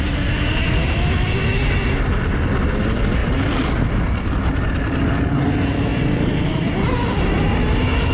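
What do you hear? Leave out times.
Loud wind rumble buffeting a helmet camera's microphone while riding an electric Husqvarna mini dirt bike, with the motor's thin whine rising and falling in pitch as the throttle and speed change.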